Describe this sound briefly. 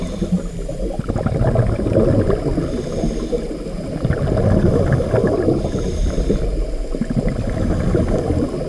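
A diver's breathing heard underwater through the camera housing.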